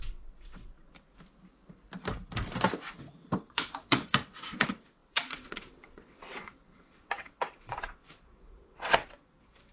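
Krups Evidence Plus bean-to-cup espresso machine being set down and shifted into place on a wooden countertop: a busy run of knocks, clunks and scrapes, heaviest in the middle, with a last single knock near the end.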